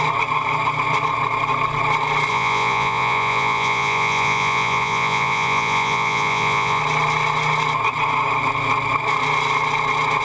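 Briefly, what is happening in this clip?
Motorcycle engine running at fairly steady revs while riding, heard close up on the bike with wind and road noise.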